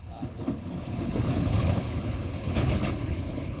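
Heavy diesel engine of a Mahindra EarthMaster backhoe loader running steadily while it works.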